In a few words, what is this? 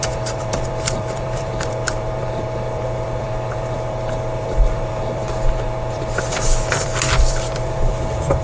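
room tone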